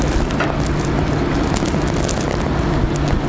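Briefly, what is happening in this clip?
A hooked trout splashing and thrashing at the water's surface close in to the bank as it is played in on a spinning rod, with a run of splashes one after another.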